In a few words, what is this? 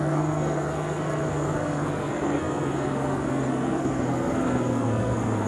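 tractor engine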